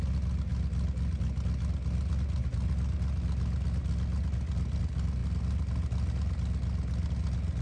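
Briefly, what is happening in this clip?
1964 Ford Galaxie's engine idling steadily, a low, even exhaust note with no revving.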